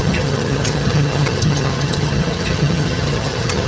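Boat engine idling: a steady drone with a constant hum, irregular low rumbling, and a few faint clicks.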